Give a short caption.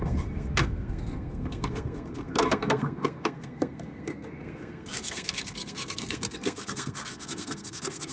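Clicks and taps of plastic manual bilge pump parts being handled and fitted together.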